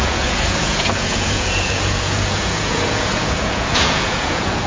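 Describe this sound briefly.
Steady low rumble of city traffic.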